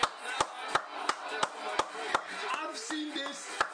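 Sharp hand claps in a steady run of about three a second, over a bed of voices.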